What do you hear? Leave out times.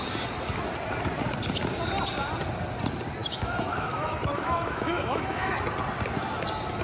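Basketball game heard on the court: a ball bouncing on the floor, sneakers squeaking briefly several times, and players' voices echoing in a large hall.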